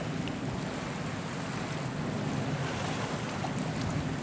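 Steady wind on the microphone mixed with water washing and splashing past a boat under way on choppy open water.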